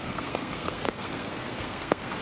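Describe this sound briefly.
Heavy rain falling in a steady hiss, mixed with muddy runoff water rushing down a ditch channel. Scattered sharp taps of drops land close by.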